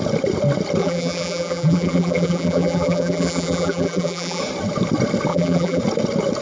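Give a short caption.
Scuba diver breathing through a regulator underwater.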